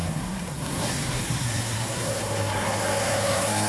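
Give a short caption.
Subaru Impreza's flat-four engine, heard from a bumper-mounted camera, pulling hard through the gears.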